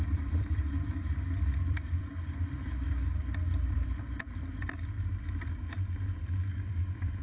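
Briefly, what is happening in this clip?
A moving golf cart: a loud, steady low rumble of wind and road noise buffeting the mounted camera's microphone.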